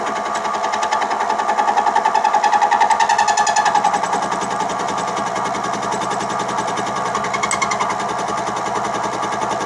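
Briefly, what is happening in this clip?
Sieg SX2P mini mill running.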